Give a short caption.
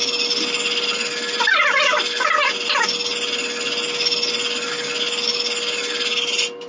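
Coarse 120-grit diamond plate on a guided knife sharpener scrubbing back and forth along a wetted cleaver edge to raise a burr: a steady gritty rasp.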